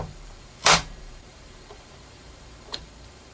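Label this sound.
engine parts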